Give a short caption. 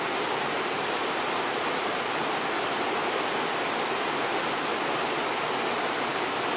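Whitewater rapids of a river running in high water, a loud steady rush.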